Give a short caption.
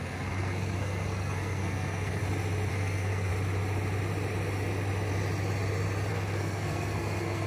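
Shantui bulldozer's diesel engine running steadily as it pushes a pile of sand.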